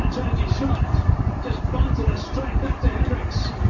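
Sound of a televised cricket match coming from a TV's speakers and picked up in the room: indistinct voices over a steady, rumbling background din.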